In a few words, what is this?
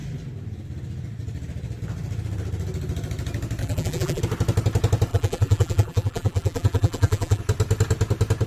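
pitbike engine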